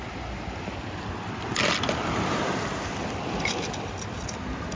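Small sea waves washing on a rocky shore, a steady surf hiss. A sharp plastic clack about two seconds in and a few light ticks later come from die-cast toy cars being handled and set down on the pebbles.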